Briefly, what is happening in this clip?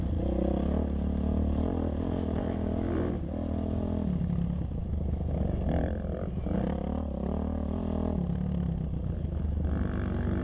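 Yamaha YZ450F dirt bike's single-cylinder four-stroke engine revving up and down under way, with frequent clattering knocks from the bike.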